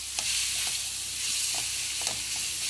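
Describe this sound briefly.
Pieces of loach sizzling as they stir-fry in oil in a metal wok, with a metal spatula scraping and knocking against the pan now and then.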